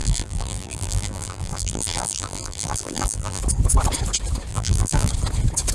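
A person walking through grass: irregular scuffing and rustling steps, with the leather jacket rubbing against the clip-on microphone and wind rumbling on it.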